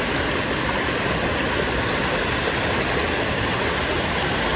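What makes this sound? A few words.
stream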